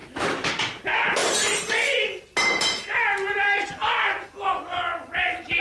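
Glass breaking: two sharp crashes, the second ringing, amid drunken men's shouting.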